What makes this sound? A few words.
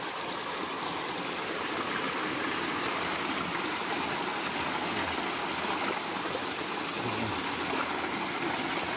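stream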